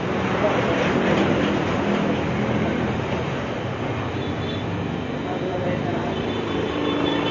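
Electric hair clipper running with a steady buzz.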